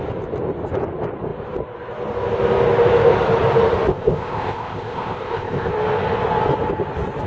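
Wind rumbling on the microphone over the steady drone of a distant heavy vehicle engine, which swells about two and a half seconds in and then slowly fades. A sharp click comes near the end.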